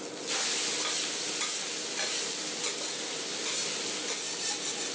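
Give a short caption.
Food sizzling on an okonomiyaki shop's iron griddle over a steady hum.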